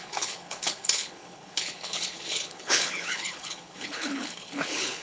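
Plastic cat fishing-rod toy clattering and scraping across a tile floor in irregular knocks and clicks as the cat drags it by the string caught around her neck.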